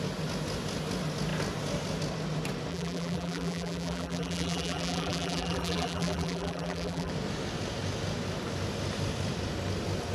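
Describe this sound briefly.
JingGong JG100S wheeled excavator's diesel engine running steadily while it digs.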